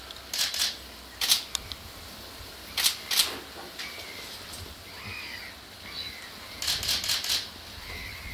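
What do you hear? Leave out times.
Camera shutter clicks, about a dozen in irregular singles and pairs.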